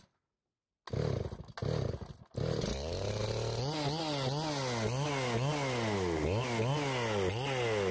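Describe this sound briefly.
Ported Makita 79cc two-stroke chainsaw being started: a few short bursts of running cut off by gaps.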